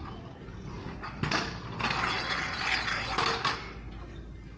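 Stunt scooter on tarmac: a sharp clattering knock about one and a half seconds in, then the rough rolling of its small hard wheels on the road, then two more knocks close together about three and a half seconds in as the scooter hits the ground.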